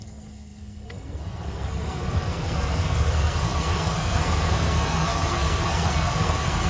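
Škoda Fabia III's heater blower fan spinning up during the fan-regulator learning routine: a click about a second in, a short rising whine, then a rush of air that grows louder over a couple of seconds and runs steadily with a faint whine.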